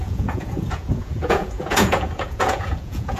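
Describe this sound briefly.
White folding chairs knocking and clattering against each other as they are stacked and lifted.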